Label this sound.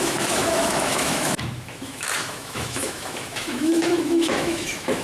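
footsteps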